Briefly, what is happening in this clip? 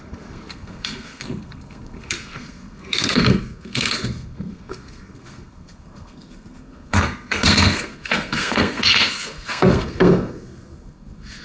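Hammer blows on the steel steering knuckle of a Deutz-Fahr Agrotron 100's front axle, knocking loose the tightly fitted tapered joint of the steering linkage.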